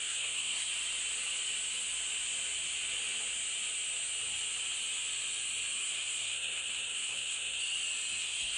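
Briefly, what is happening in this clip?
Robotic plasma torch cutting a metal pipe: a loud, steady high-pitched hiss.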